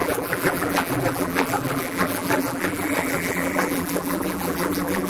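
Bedlington terrier puppy digging at a padded fabric dog bed with its front paws: a fast, uneven run of rasping scratches.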